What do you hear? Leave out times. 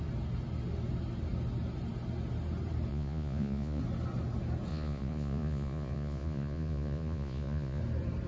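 Steady low hum and rumble of background ambience, with faint indistinct voices a few times.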